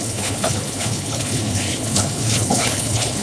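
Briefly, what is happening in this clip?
Butter and ghee sizzling with whole bay leaf, cloves and cardamom frying in a non-stick pan, a steady hiss full of small crackles, while a silicone spatula stirs.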